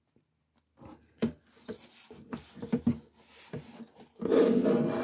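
Handling noise from a Honda Interface Module's coiled cable and plastic OBD2 connector: a series of light knocks and clicks with rubbing, then a louder, steadier stretch of handling noise near the end.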